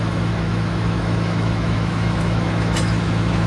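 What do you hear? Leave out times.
A sawmill's engine runs steadily with a constant hum.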